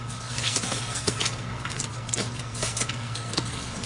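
Boiled crawfish being cracked and peeled by hand: faint scattered clicks and cracks of shells, over a steady low hum.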